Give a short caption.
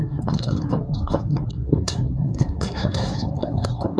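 Close-miked chewing and wet mouth smacking of a man eating rice and fried fish with his fingers, with frequent small clicks.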